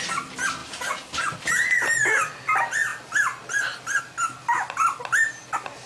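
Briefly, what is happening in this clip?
Cavalier King Charles Spaniel whimpering.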